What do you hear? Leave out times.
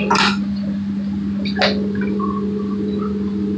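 A machine's steady low hum runs throughout.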